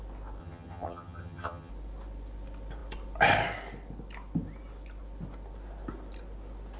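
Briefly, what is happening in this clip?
A man chewing and eating a snack from a plate: faint scattered crunches and small clicks.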